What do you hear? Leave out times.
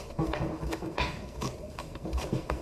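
Chef's knife chopping cilantro on a plastic cutting board.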